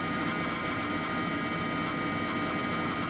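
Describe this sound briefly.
Helicopter in flight heard from inside the cabin: the turbine engine and rotors running steadily, with a constant whine of several high tones over a loud rushing noise.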